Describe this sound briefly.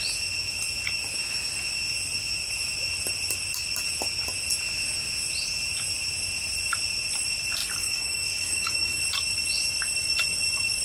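Insects shrilling steadily at one high held pitch, with scattered small clicks and smacks of chewing.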